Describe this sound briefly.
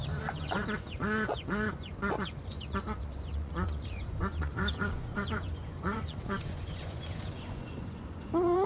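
Silkie chickens, young and adult, calling while they feed.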